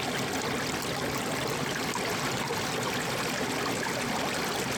We were traveling in the Altai mountains (Russia). The sounds of the local rivers is very great! Now there is something to remember )
Recored with a Zoom H2.
23 August 2014